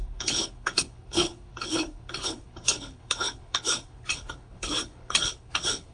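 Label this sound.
rasp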